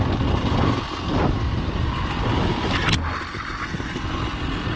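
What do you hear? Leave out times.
Dirt bike engine running at trail speed, its note swelling and easing with the throttle.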